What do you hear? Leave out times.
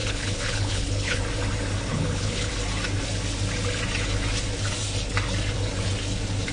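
Tap water running steadily into a steel bowl of goat tripe in a stainless-steel sink, as hands rub and rinse the pieces under the stream, with a few small knocks and splashes.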